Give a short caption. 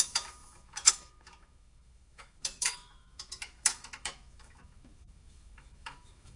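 Ratchet wrench tightening the alternator's adjusting bolt: short spells of ratcheting and sharp metallic clinks of the tool against the bracket, coming at irregular intervals, a few of them ringing briefly.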